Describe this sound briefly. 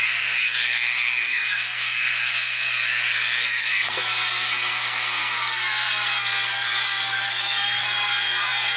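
Dremel variable-speed rotary tool spinning a Scotch-Brite abrasive pad against brass and metal parts, scuffing and polishing them. Its high, steady whine dips and rises in pitch again and again as the pad is pressed on and eased off.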